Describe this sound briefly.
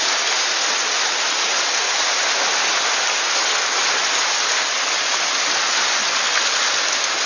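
Steady rush of whitewater pouring past rocks in a fast stream channel.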